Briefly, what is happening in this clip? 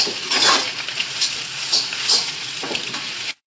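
Shredded cabbage, carrot and capsicum stir-fried on high flame in a wok: a steady sizzle with repeated scrapes of a metal spatula against the pan, the high heat driving off the cabbage's moisture.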